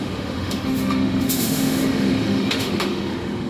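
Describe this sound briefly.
Sharp knocks, about eight, spaced irregularly, as the cap is fitted back onto a Yamaha Mio exhaust muffler, over a steady low engine-like hum.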